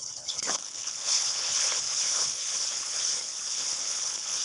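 Chopped onions and ginger-garlic paste sizzling in hot oil in an iron wok, with a metal spatula stirring and scraping the pan. A single sharp knock comes just under a second in, and the sizzle grows louder once the stirring gets going.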